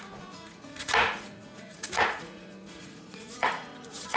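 Kitchen knife chopping through a wedge of raw green cabbage onto a cutting board: four sharp chops, roughly a second apart.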